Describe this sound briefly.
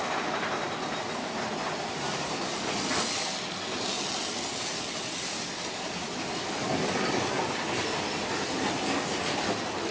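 Big Thunder Mountain Railroad mine-train roller coaster rattling along its track as a steady clattering rumble. Several short bursts of hiss cut in.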